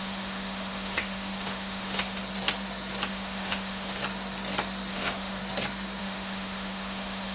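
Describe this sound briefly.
Knife chopping an onion on a plastic cutting board.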